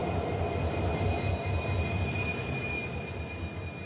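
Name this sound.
passing train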